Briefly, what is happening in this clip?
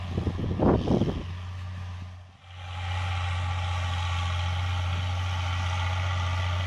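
Massey Ferguson 1134 tractor's diesel engine running steadily under load while pulling an offset disc harrow, with a few knocks.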